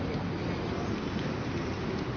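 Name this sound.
traffic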